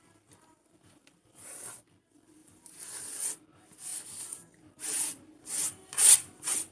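Grated carrot being scraped and brushed off a plastic cutting board: a run of rasping strokes that starts about one and a half seconds in and comes shorter and quicker toward the end.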